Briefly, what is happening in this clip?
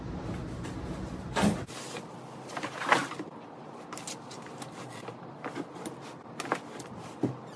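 Cardboard moving box being folded open and handled, with several sharp knocks and scrapes of the cardboard.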